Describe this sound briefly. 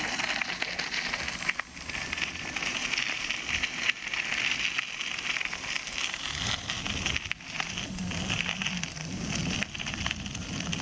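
Ninebot One E+ electric unicycle's tyre rolling over a gravel dirt path, with wind rushing over the action camera's microphone: a steady rushing noise with a low rumble and constant small crunches.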